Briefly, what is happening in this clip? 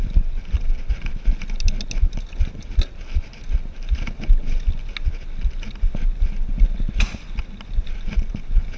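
Cannondale Trail 7 hardtail mountain bike ridden slowly over a dirt trail.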